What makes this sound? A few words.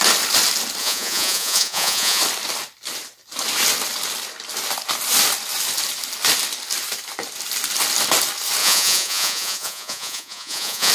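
packaging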